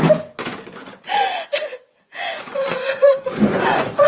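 A person gasping and making short, breathy frightened vocal sounds right after being startled by a chipmunk.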